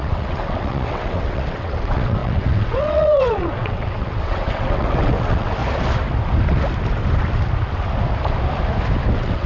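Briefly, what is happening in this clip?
River water rushing and splashing around a kayak in class 2 rapids, with wind buffeting the microphone.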